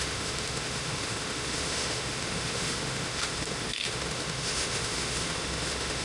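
Handling of a ribbon hair bow and a plastic salon clip: a short, sharp click about three and a half seconds in, with a fainter one just before it, over a steady low hum.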